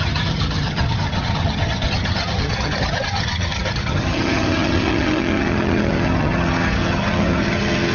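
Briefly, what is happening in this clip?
Engines of lifted mud-bog trucks running and revving as they drive through mud.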